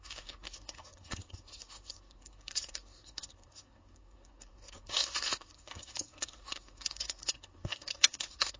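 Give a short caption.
Clear plastic wrapping crinkling and rustling as photocards are pulled out and handled, in several louder bursts, with light clicks and taps of cards being set down on a table.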